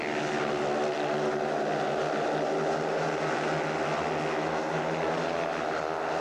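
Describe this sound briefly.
A pack of speedway bikes racing, their single-cylinder 500 cc methanol engines running hard with a pitch that keeps rising and falling as the riders go through the bends and down the straights.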